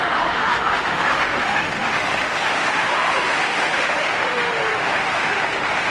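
Studio audience applauding steadily, dense clapping throughout, with a faint voice or two rising out of it midway.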